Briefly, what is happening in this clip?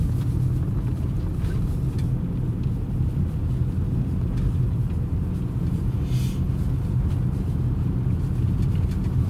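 Car cabin noise while driving: a steady low rumble of the engine and tyres on a worn asphalt road.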